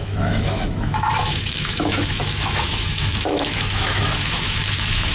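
Sliced peppers and onions sizzling in a frying pan, with a few knocks and scrapes as a knife pushes chopped tomatoes and scallion off a wooden cutting board into the pan. The sizzle comes in about a second in.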